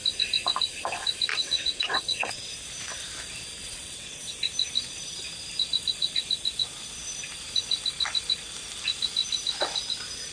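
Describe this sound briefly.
A night-calling animal chirping over and over.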